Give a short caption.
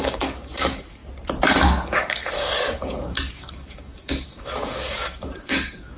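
Braised crab shell cracking and crunching as it is broken apart by hand and eaten.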